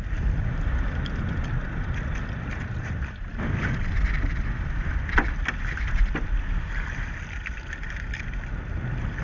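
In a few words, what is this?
wind and water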